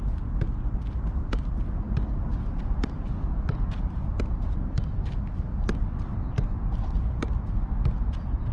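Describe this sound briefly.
Soccer ball being juggled.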